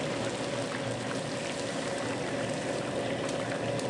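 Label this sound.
deep frying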